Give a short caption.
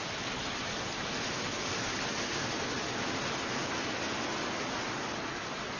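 Ocean waves on a rough sea.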